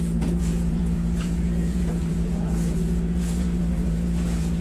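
Steady low hum of a window-type air conditioner running, holding one pitch over a low rumble.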